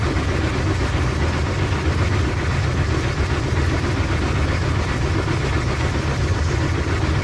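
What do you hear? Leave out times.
Automatic bowling pinsetter running with a steady low mechanical rumble.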